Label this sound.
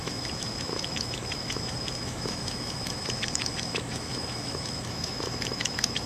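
opossum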